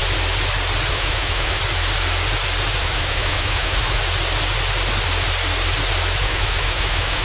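Loud, steady static hiss with a low hum underneath, unchanging throughout.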